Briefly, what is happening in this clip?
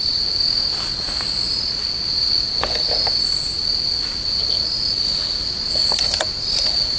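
Steady, unbroken high-pitched insect trill, an evening chorus of insects in the woods.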